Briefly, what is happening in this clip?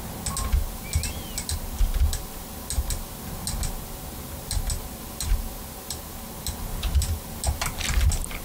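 Irregular computer mouse clicks and keyboard taps, a few of them carrying a soft low knock.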